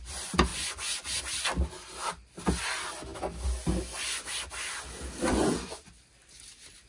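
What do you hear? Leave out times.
A disinfecting wipe rubbed back and forth across the bottom of an empty drawer.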